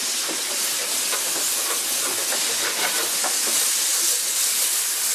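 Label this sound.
steam locomotive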